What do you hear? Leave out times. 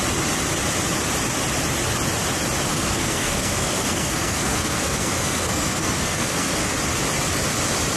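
Waterfall crashing onto rock, a loud, steady rush of falling water.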